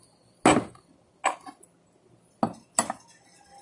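Four short, sharp knocks of small hard objects being handled or set down, the first and loudest about half a second in, two close together near the end.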